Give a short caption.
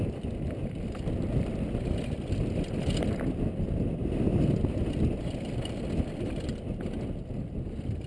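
Downhill mountain bike ridden fast down a dusty dirt and gravel trail: a low rumble of knobby tyres and rattling bike, mixed with wind rushing over the helmet-mounted camera.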